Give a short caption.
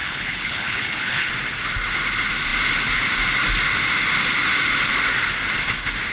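Skis hissing and scraping over packed snow on a fast downhill run, mixed with wind rushing over the microphone.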